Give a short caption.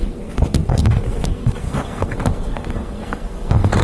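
Handling noise from a phone held close while filming.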